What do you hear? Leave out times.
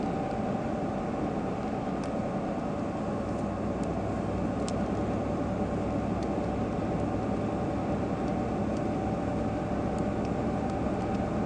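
Steady road and engine noise of a car driving on a highway, heard from inside the vehicle, with a low drone and a few steady tones.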